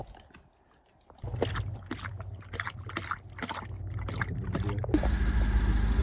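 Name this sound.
dog drinking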